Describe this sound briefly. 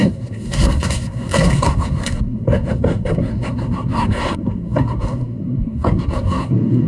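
Kitchen food-prep sounds. A hand oil spray bottle is pumped over fried foods in an air-fryer basket in a run of quick, regular sprays.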